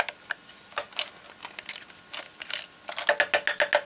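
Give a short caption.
Metal-on-metal clinking and rattling from the steel spindle, gears and cone pulley of an Atlas Craftsman lathe headstock being worked loose and slid apart by hand.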